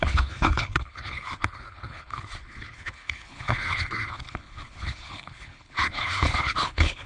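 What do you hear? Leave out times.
A small plastic snow shovel scraping and scooping snow, with crunching snow and irregular knocks. Jacket and mitten rustle rubs close against a body-worn camera.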